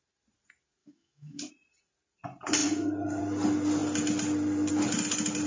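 For the first half, near silence with a couple of faint handling sounds. Then, about halfway through, a JUKI industrial sewing machine starts suddenly and runs steadily, stitching the turned neckline facing.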